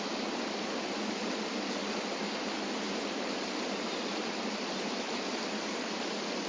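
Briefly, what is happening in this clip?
Small waterfall pouring over rocks into a river pool: a steady, unbroken rush of water with almost no low rumble.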